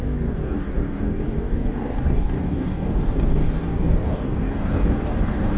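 Motorcycle engines running at low road speed, the rider's own sport bike and a Yamaha RX-King two-stroke just ahead, over a low wind rumble. The engine note wavers and climbs near the end as the bikes pick up speed.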